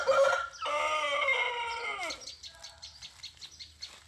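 Fighting rooster crowing once, a loud call lasting about two and a half seconds that falls in pitch at the end, followed by a run of quick short clucks.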